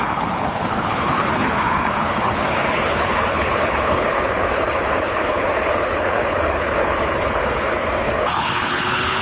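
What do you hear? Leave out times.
Airbus A330 jet engines running loud and steady.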